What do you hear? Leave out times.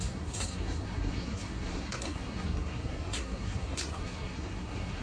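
Eating sounds: a handful of short, sharp mouth clicks and smacks from chewing, scattered over a steady low rumble.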